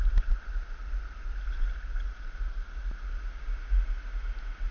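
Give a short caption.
A steady, low, gusting rumble of wind and sea water against an action camera in a waterproof housing, with a few short knocks spread through it.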